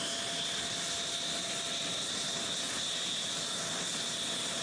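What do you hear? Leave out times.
F-16 fighter's jet engine running at ground idle with a steady high whine.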